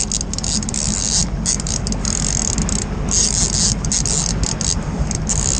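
Fishing reel drag buzzing in bursts with short breaks as a hooked sturgeon pulls line off the reel, over the steady low drone of the jet boat's engine.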